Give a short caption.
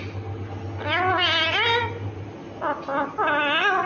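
Indian ringneck parrot vocalizing.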